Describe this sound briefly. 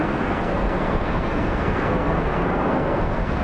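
Jet airliner engines at high power.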